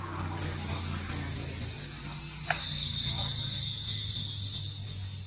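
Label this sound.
insects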